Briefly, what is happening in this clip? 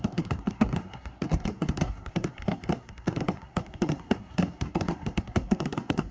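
Aerial fireworks display.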